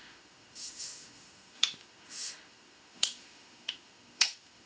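Metal cap being worked off a glass soda bottle: four sharp clicks of metal on glass, and two short hisses, one about a second in and one about two and a half seconds in, as the seal gives.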